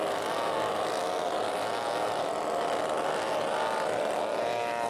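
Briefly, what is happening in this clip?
A pack of vintage rear-engine racing karts, McCulloch two-stroke engines among them, running together at racing speed, several engines at once, their pitch rising and falling as the karts accelerate, lift and pass.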